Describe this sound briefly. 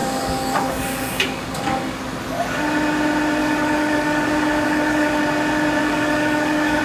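Doosan Puma 400MB CNC lathe in operation.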